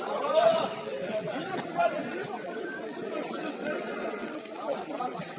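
Indistinct chatter: several voices talking and calling at once, none of it clear enough to make out.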